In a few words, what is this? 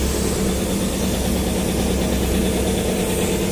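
spray gun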